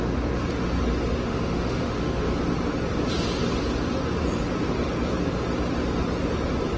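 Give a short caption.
Steady low mechanical drone of running equipment.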